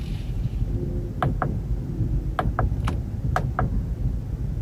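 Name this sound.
clicks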